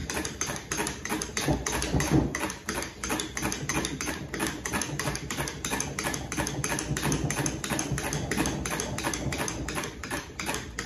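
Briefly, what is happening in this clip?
Hand-cranked friction apparatus being turned fast, with the rope dragging over the spinning metal cylinder.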